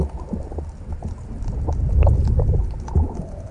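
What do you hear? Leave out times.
Underwater sound at a snorkeller's camera: low sloshing rumbles of moving water with a few louder surges, and scattered faint clicks.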